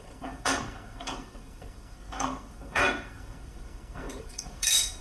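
Spanners clicking and clinking on a radiator valve's compression nut as it is tightened onto 10mm copper pipe: about six sharp, irregular clicks, the loudest near the end with a brief metallic ring.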